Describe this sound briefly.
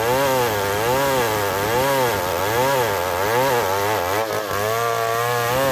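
New West 707 two-stroke chainsaw running at full throttle while ripping lengthwise through a squared timber.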